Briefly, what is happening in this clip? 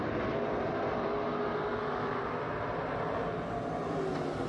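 A field of USRA stock cars racing, many V8 engines running together at high revs, their pitch rising and falling as the cars go through the turns and past.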